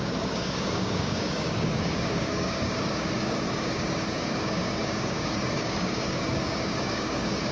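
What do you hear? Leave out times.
Fire engines running steadily with a constant droning hum, under an even rushing noise.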